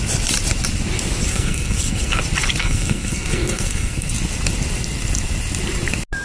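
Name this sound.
plastic bag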